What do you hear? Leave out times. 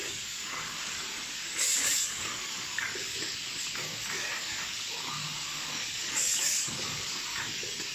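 Semi-automatic rigid box making machine with box gripper running: a steady hiss.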